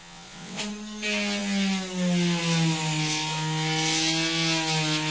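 Handheld cordless power tool running against an old bus window frame, its motor tone joined by a scraping, grinding noise about half a second in. The motor's pitch sags slowly under load and drops sharply near the end as it slows down.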